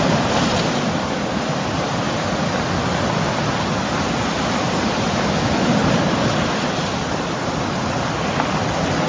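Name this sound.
sea waves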